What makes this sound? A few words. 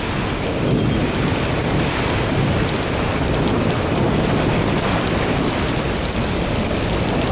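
thunderstorm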